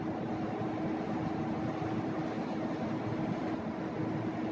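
Loud, steady machinery hum with a constant pitched tone running through it.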